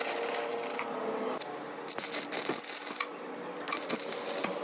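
Stick-welding arc crackling and sizzling in short spells as the electrode burns against the steel axle shaft, with sharp pops scattered through.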